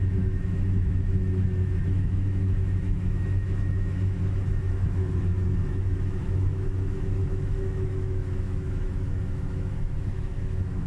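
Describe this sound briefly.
New Holland FR480 self-propelled forage harvester working under load, picking up and chopping alfalfa: a steady deep engine drone with a high whine from the chopping and blowing gear, with a tractor running alongside.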